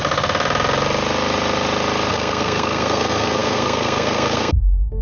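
Kohler single-cylinder diesel engine running on its very first start after one pull of the recoil starter, picking up speed over the first second, then running steadily. Near the end it cuts off suddenly into a loud deep boom.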